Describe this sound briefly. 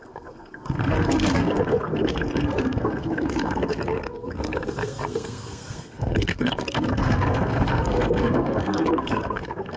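Scuba regulator breathing underwater: long surges of exhaled bubbles, with short hissing inhalations in between.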